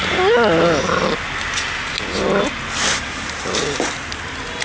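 Puppy whimpering: a long, wavering whine near the start, then two shorter whines about two and a half and three and a half seconds in, with a few faint clicks between.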